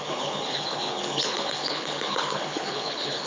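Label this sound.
parrotlet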